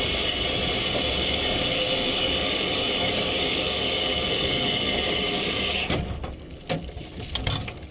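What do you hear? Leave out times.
Steam locomotive venting steam close by.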